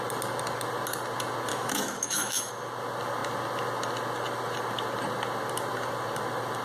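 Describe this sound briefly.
Metal parts of a Mitsubishi starter motor clinking as it is taken apart by hand.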